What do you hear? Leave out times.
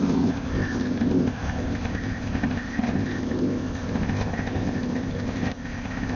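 Sherco 125 enduro dirt bike engine under way, revving up and down again and again as the throttle is worked over rough ground.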